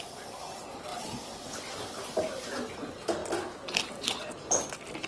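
Close-up eating sounds: bites into hamburgers and chewing, with irregular soft clicks and crunches that come more often in the second half.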